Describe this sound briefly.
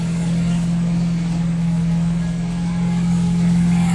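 A motor running steadily with a constant low drone, unchanged in pitch and level throughout.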